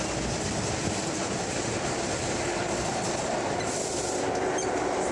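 Vintage 1930s-era New York City subway cars running, heard from inside the car: a loud, steady rumble and clatter of wheels on the rails.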